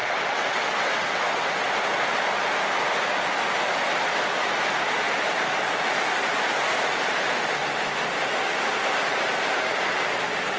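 KiHa 85 series diesel railcars moving slowly past along the platform: their diesel engines and running gear make a steady, loud, even noise.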